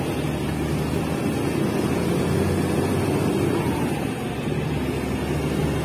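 Dump truck's diesel engine running steadily under way, heard from inside the cab, with the rumble of the truck on a dirt road.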